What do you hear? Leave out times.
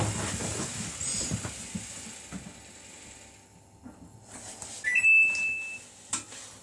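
Samsung WF80F5E0W4W front-loading washing machine spinning at about 460 rpm with a badly unbalanced load, loud and knocking as the cabinet jumps.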